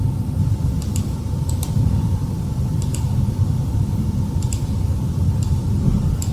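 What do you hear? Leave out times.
Computer mouse button clicks, several scattered clicks with some in quick pairs, as diagram elements are selected and a right-click menu and dialog are worked. A steady low hum runs underneath.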